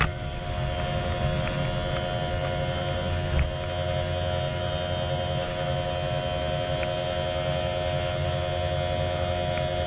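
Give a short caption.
Rolls-Royce BR715 turbofan of a Boeing 717 at takeoff thrust, heard from inside the cabin: a loud steady drone with several steady humming tones over a low rumble.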